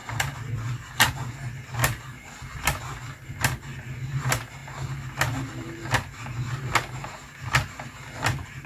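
AP bulk film loader being hand-cranked to wind 35mm film onto a cassette spool, its winding mechanism clicking faintly and evenly, a little more than once a second.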